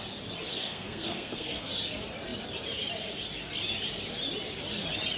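Many birds chirping at once in a dense, continuous chatter, with some cooing mixed in.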